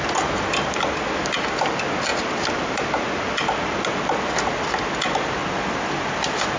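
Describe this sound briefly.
Screwdriver and screws clicking and scraping against the metal printhead carriage plate of a UV printer as the printhead is unscrewed.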